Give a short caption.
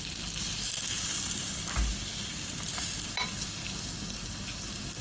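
Butter sizzling faintly and steadily under a sheet of lavash on the hot plate of an electric sandwich maker.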